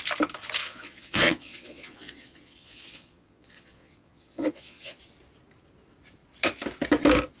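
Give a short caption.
Handling of the ground corn and the plastic mill buckets.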